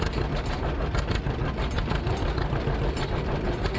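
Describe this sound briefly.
Two-cylinder engine of a 1943 John Deere B tractor running steadily, with a rapid, even beat of exhaust pulses.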